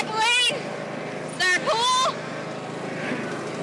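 Riding lawnmower engine running steadily underneath two loud, high-pitched vocal squeals, one at the start and another about two seconds in.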